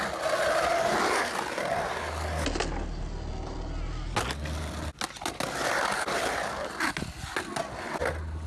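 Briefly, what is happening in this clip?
Skateboard wheels rolling over a concrete bowl, the rumble swelling and fading as the rider carves up and down the walls.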